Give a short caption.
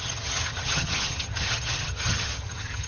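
Hand rubbing and smoothing thin white tissue paper over an inked gel printing plate, a continuous papery rustling and crinkling as the tissue is pressed onto the paint and botanicals to pull a print.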